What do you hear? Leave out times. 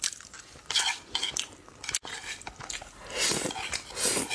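Close-miked eating sounds: chewing noodles, with chopsticks clicking and scraping on a wooden plate.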